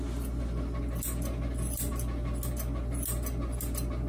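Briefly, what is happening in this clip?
Curved grooming shears snipping a toy poodle puppy's beard and face hair.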